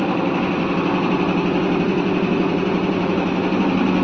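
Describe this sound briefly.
A steady machine hum at one constant pitch, with no change in speed or level.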